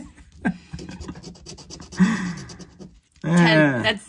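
Coin scratching the latex coating off a paper scratch-off lottery ticket, in a run of quick scraping strokes, with a short burst of voice near the end.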